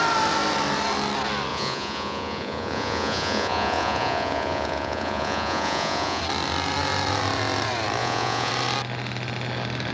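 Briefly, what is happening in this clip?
Petrol chainsaw engine running and revving, its pitch swooping up and down, over the steady low running of a pickup truck's engine.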